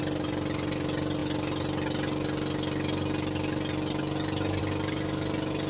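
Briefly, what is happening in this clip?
Small fishing boat's engine running steadily at an even speed, a constant hum that does not change.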